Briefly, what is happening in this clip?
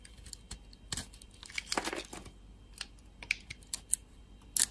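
Dry bar soap being cut with a snap-off utility knife blade: an irregular run of crisp, crunchy cracks and clicks as slivers and chunks of soap break off.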